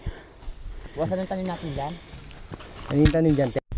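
People's voices talking in two short stretches, over a faint steady hiss. The sound drops out for a moment just before the end.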